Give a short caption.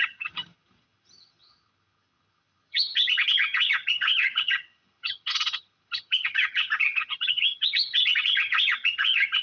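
A caged decoy stripe-throated bulbul sings over and over to lure a wild bulbul to the trap.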